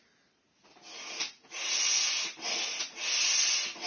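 Hand air pump inflating a vinyl pool inflatable: a short click at the start, then from about a second in, rhythmic rushing strokes of air at a little over one a second.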